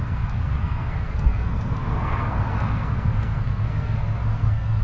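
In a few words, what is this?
aircraft engine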